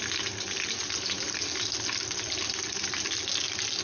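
Oil sizzling and crackling steadily in a frying pan of chicken kabab patties, during the smoking step with a hot piece of coal in a steel bowl set among them.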